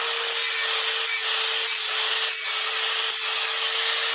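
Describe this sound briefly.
Electric angle grinder with a metal-grinding wheel (A24R grade) running steadily with a constant high whine, grinding down the sharp corners of a steel tractor drawbar part.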